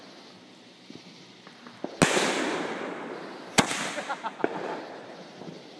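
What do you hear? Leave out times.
Aerial fireworks bursting one after another.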